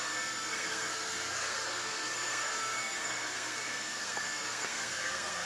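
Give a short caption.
Helimax Novus CP micro collective-pitch RC helicopter in flight: the steady whine of its electric motor and the whir of its spinning rotor blades.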